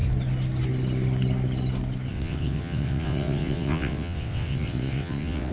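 A steady low engine hum from running machinery, with birds chirping over it.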